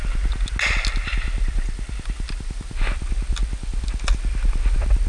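Shotgun reports across a driven shoot: a sharp report about a second in, then several fainter, more distant ones, over a steady low rumble of wind on the microphone.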